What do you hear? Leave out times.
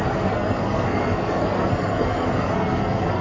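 Steady, unbroken engine drone with a dense rumble and faint steady tones, loud throughout.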